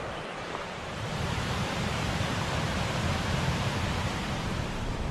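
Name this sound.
rushing noise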